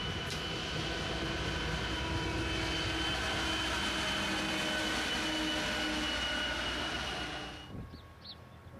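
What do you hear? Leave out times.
Loaded coal hopper cars of a freight train rolling past close by, a steady heavy rumble and rhythmic wheel clatter.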